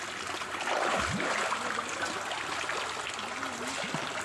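Water trickling and splashing in a shallow muddy ditch, with one louder splash about a second in as water is scooped and thrown.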